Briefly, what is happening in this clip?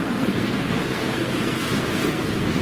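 Steady wind rumble on the microphone of a boat under way, with water rushing along the hull.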